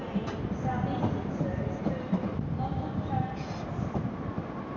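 Southeastern electric multiple-unit train running along the platform: steady rolling noise with rapid clicks of the wheels over rail joints and short squeals now and then.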